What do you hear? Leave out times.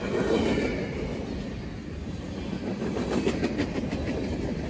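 Freight cars rolling past close by.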